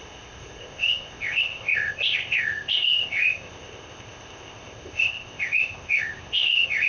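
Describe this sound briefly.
Red-billed leiothrix (Pekin robin) singing.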